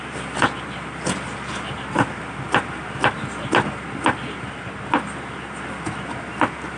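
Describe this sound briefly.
Kitchen knife slicing ginger root on a cutting board.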